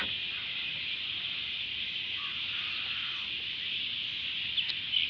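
Outdoor ambience: a steady high-pitched drone, with faint calls and a few short sharp chirps near the end.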